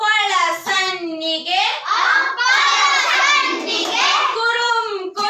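Young children singing a rhyme in a small room, with long, gliding sung notes after a brief pause at the start.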